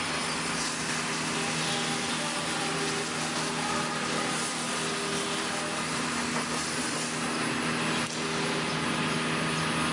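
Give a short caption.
CNC router machining a wooden panel: the machine runs with a steady hum, while the spindle's higher whine glides and shifts in pitch over the hiss of the bit cutting wood.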